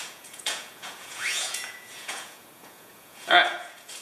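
Ridgeline cord being pulled hand over hand through a carabiner: several quick swishes of cord rubbing over the metal and along the line, each rising in pitch as the pull speeds up, with a few light clicks.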